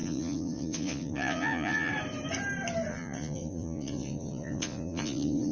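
A rooster crows once, about a second in, the call lasting around two seconds. Under it come scattered sharp ticks and scrapes of a short-bladed hand tool chopping weeds out of the soil.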